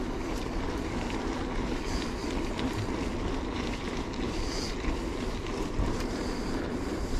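Mountain bike tyres rolling over a gravel path, a steady rumble of tyre and frame noise with wind on the microphone.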